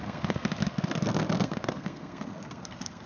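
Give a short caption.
Aerial fireworks shells bursting in rapid succession with dense crackling.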